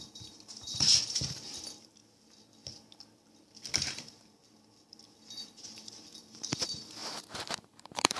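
A puppy scrabbling at and tugging a plush duck toy on a wooden floor: irregular scuffles and rubbing with sharp claw clicks. They come about a second in, again around four seconds, and most busily from about seven to nine seconds.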